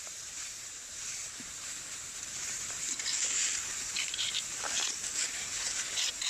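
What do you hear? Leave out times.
Cross-country skis sliding over snow in ski tracks: a steady hiss of the glide.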